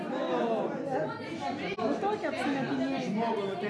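Several people talking over one another in a large room: a murmur of overlapping voices with no single clear speaker.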